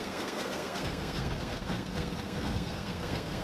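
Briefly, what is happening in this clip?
1977 Gleaner M2 combine running with shelled corn pouring from the fill auger into the grain tank: a steady machine hum over a constant low drone.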